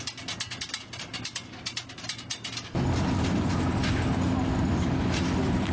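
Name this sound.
clicks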